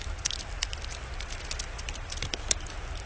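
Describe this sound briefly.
Irregular small ticks and crackles of ice pellets striking the icy deck and camera during an ice storm, over a steady low rumble.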